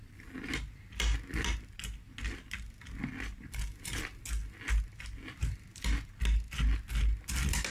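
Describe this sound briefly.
Crunchy chewing of frosted corn flakes in milk, with a metal spoon clinking and scraping against a glass bowl as it scoops more cereal. The crunching and clinking come in bursts of quick clicks.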